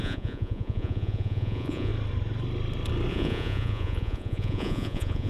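Yamaha FZ motorcycle's single-cylinder engine running steadily at low speed while the bike pushes a stalled motorcycle along by the rider's foot.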